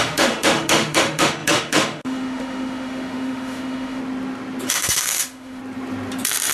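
Hammer tapping the thin, rusted sheet metal of a mower deck down onto a new steel patch: about ten quick taps, about four a second. Then a MIG welder's arc crackles in two bursts, a short one about four and a half seconds in and a longer one near the end, welding the thin deck metal to the patch.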